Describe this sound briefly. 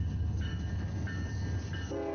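Norfolk Southern diesel locomotives passing close by with a deep engine rumble and wheels on the rail.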